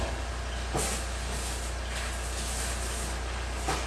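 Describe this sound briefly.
Items being handled during an unboxing.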